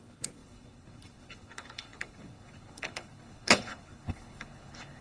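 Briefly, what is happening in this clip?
Irregular metallic clicks and clinks from a 10 mm wrench and socket working the nuts on the steel mounting plates of a scooter trunk base as the bolts are tightened.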